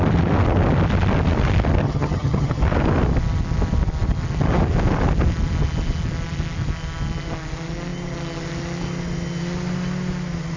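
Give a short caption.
Quadcopter's electric motors and propellers buzzing steadily as it hovers and flies, the pitch wavering slightly as the motor speeds change.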